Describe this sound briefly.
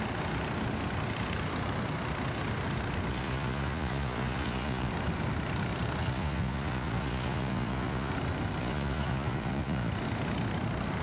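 Steady, unchanging drone of engine-driven pumps on a barge pumping water out of its hull, mixed with the rush of water pouring from the discharge pipes over the side.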